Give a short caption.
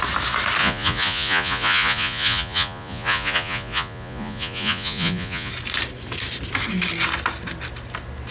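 A sheet of printer paper being folded in half and creased by hand on a tabletop: intermittent rustling and sliding with short sharp crinkles in bursts as the folds are pressed flat.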